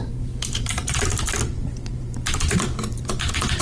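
Typing on a computer keyboard: quick runs of keystrokes in several short bursts, with brief pauses between them.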